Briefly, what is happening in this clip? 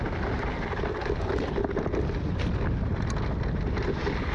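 Wind buffeting the microphone of a mountain biker's camera, over the crunch of tyres on loose gravel and stones, with frequent small knocks and rattles from the bike as it rides over bumps on a dirt singletrack.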